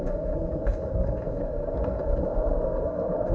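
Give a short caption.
Underwater ambience picked up by a submerged camera: a steady hum over a low rumble.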